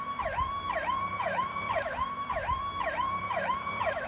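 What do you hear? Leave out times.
Police siren sounding its Powercall tone.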